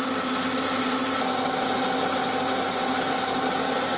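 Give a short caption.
Metal lathe running and turning a brass part held in a collet: a steady machine hum with several constant tones under the cutting noise.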